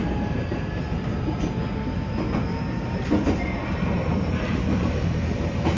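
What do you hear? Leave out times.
JR Kyushu 813 series electric train under way, heard from inside the front car.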